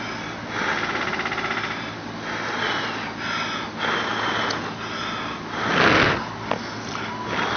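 A person blowing on a smouldering chaga ember held in the hand, in a series of long breaths that feed it air and bring it to a red glow; the strongest breath comes about five and a half seconds in.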